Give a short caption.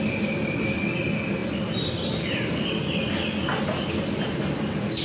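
Outdoor ambience of birds chirping, with thin high calls and a few sharp chirps over a steady background of insects.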